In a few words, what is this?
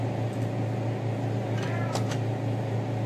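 cat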